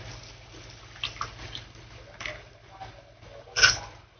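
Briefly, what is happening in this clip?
Hands squeezing and scooping wet puffed rice in a bowl of water: faint, soft squishing and dripping.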